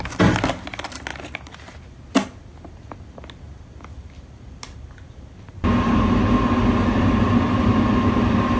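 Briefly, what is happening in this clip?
Plastic packaging crinkling and rustling as packs are handled, with a few sharp knocks and one thump.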